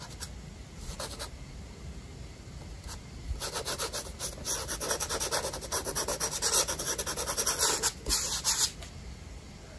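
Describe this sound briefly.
Crayon scratching on paper.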